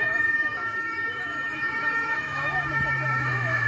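Police vehicle siren sounding steadily and loudly, with people's voices underneath.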